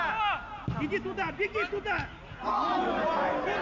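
Footballers calling and shouting to each other on the pitch, with one sharp kick of the ball about a second in, as the corner is struck.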